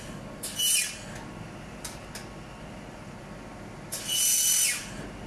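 A 1500 W handheld fiber laser welder firing on thin carbon steel in three short bursts: each is a loud hiss with a whistling tone that falls in pitch, and the last burst is the longest. Two light clicks come between the second and third bursts.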